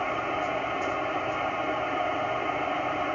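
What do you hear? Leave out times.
Steady FM static hiss from an Icom IC-9700 transceiver's speaker as it receives the AO-91 satellite's 2-metre FM downlink, with no readable voice coming through. The noise is flat and even, cut off above the narrow radio audio band.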